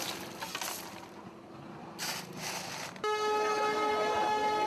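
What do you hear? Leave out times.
Irregular noisy clatter.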